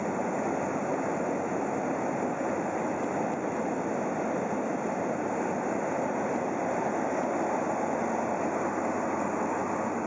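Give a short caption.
A Cessna aircraft's engine and propeller running steadily in flight, heard from inside the cabin as an even, unchanging noise.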